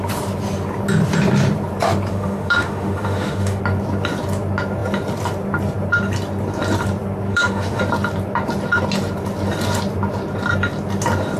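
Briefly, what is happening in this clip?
Kitchen utensils clinking and knocking against a clay cooking pot in irregular strikes, some with a short ringing tone, over a low steady hum.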